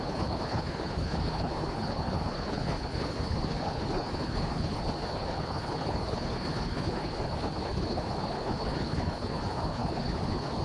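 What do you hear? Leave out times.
Husky A-1C light aircraft in cruise flight: a steady rush of engine and airflow noise on the camera's microphone, with a thin, steady high tone over it.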